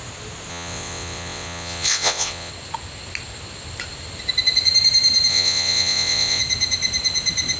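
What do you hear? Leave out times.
Midsummer woodland ambience: a steady high-pitched drone.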